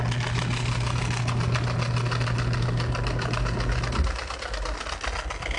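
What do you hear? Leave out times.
Defective drain pump of a Samsung top-load washing machine running during the spin cycle.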